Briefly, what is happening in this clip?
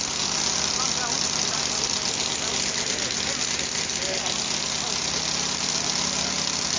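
Small hand-built model internal-combustion engine running steadily on methanol fuel.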